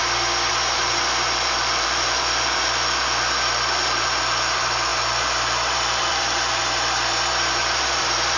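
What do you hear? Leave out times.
Pantograph milling machine's spindle running steadily with a 1/8 inch four-flute carbide end mill cutting the inner pocket of a thin metal chapter ring, a constant whine with a low motor hum.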